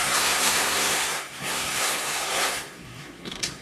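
A sponge scrubbing the burnt-on carbon crust of a metal baking tray, smeared with foamy cleaner, in a steady rasping rub. It breaks off briefly partway through, then continues for about three seconds and turns much quieter near the end.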